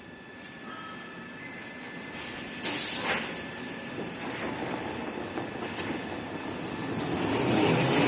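Toilet-paper and kitchen-towel rewinding machine running, its parent rolls unwinding: a steady mechanical rattle and rumble, with a sudden louder burst about three seconds in, growing louder near the end.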